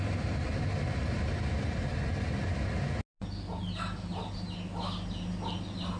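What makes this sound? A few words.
bird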